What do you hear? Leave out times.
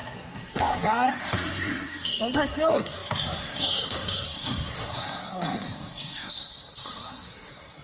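Basketball game on a hardwood gym floor: the ball bouncing repeatedly, sneakers squeaking, and players shouting, echoing in the large gym.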